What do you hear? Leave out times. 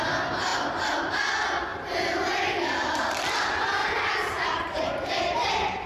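A large children's choir singing together, many voices at once.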